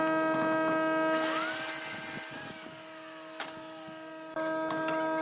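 Sliding miter saw's motor running with a steady whine, then its blade cutting through a wooden board in a short loud burst about a second in. The motor then winds down with a falling whine and the level drops, before the steady whine returns abruptly near the end.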